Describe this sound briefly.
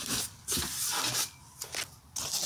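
Bubble wrap and a cardboard box being handled: irregular crinkling, crackling and scraping of the packaging.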